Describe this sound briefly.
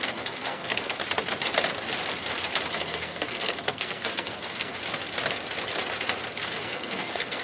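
Steady rain: a dense, even hiss of many small drops.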